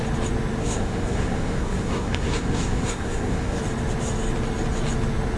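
Drawing instrument scratching on paper in short, faint sketching strokes, over a steady low hum.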